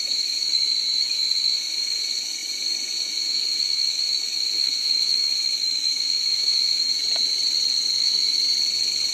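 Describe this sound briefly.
Crickets trilling steadily in a night insect chorus, a continuous high-pitched ringing.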